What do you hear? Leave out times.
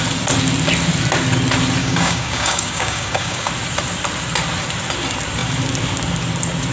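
Keema-stuffed paratha frying in ghee in a pan on a low flame: a steady sizzle with scattered sharp clicks.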